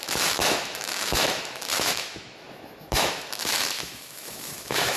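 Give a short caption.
Aerial fireworks going off.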